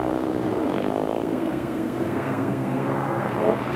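Speedway bikes' single-cylinder methanol engines running flat out with open exhausts, their pitch wavering slightly as the riders race through the bends.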